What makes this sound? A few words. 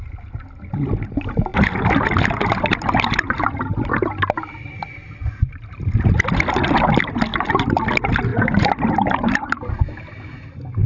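scuba bubbles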